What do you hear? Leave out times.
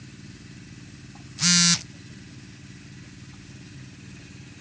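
An engine running steadily, a low, even drone.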